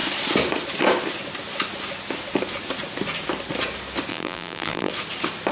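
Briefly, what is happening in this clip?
Scattered light clicks and taps of a hand-held Phillips screwdriver and screws working against a plastic motorcycle airbox cover as its screws are driven in by hand.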